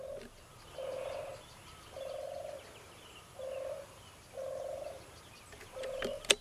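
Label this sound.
rifle shot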